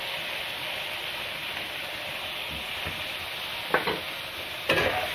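Sliced flat beans frying in hot mustard oil in a kadai: a steady sizzle. A couple of short clicks come near the end, as the spatula touches the pan.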